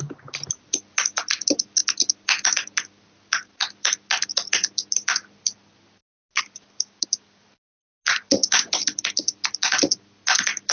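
Typing on a computer keyboard: a quick run of keystrokes, a gap of a couple of seconds with only a few stray taps, then another quick run.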